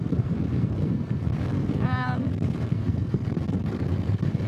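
Steady wind rush and road noise on a helmet microphone on a motorcycle riding at speed, heaviest in the low end.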